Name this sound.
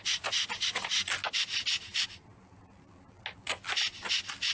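dog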